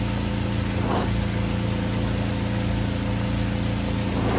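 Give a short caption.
Pressure washer running steadily, its spray hissing against rubber floor mats.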